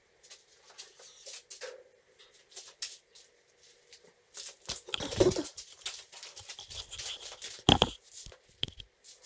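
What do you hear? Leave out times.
Irregular clicks, taps, scrapes and rustling from handling metal drywall studs and tools against a wall, with several sharper, louder knocks scattered through.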